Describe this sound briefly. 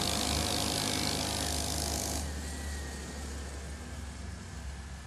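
Small engine of a rebuilt Mini40 mini dirt bike running on a test ride.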